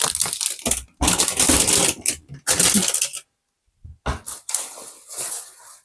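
Shopping bags and packaging rustling and crinkling as groceries are unpacked and a reusable fabric shopping bag is handled and folded. There are loud, irregular rustles for about three seconds, a short pause, then softer rustling.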